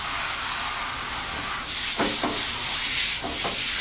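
Hose sprayer on its shower setting, spraying water onto a dog's wet coat in a bathtub: a steady hiss of gentle spray.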